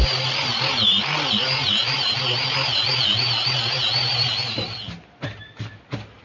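Electric angle grinder with a sanding disc running against a painted wooden tabletop, a steady high whine that wavers, stopping about four and a half seconds in. A few light taps and knocks follow.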